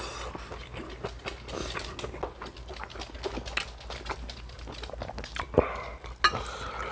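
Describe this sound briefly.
Close-miked chewing of food, with many small crackles and clicks from chopsticks and the lettuce wrap being put together.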